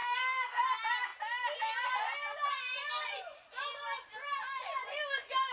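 A child talking continuously in a high-pitched voice, with a brief pause about three and a half seconds in.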